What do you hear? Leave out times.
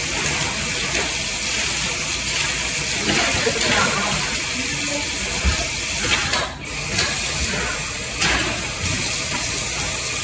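Water running steadily from a tap into a sink.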